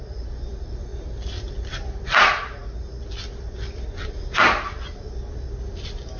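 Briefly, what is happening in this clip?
Kitchen knife cutting through a ripe pineapple and knocking on a wooden cutting board.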